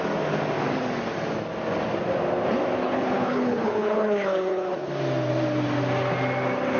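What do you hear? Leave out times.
Several race cars passing in quick succession at full throttle, their overlapping engine notes rising and falling as each goes by.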